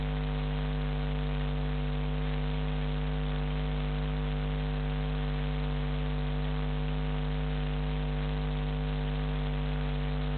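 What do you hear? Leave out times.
Steady electrical mains hum with buzzy overtones and a layer of hiss, unchanging throughout; no sound of the passing boats is picked up.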